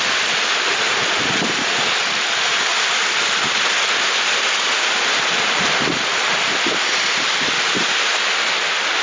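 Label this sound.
waves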